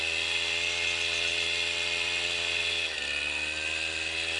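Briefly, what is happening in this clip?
Benassi BL 85 walk-behind tractor's engine running steadily.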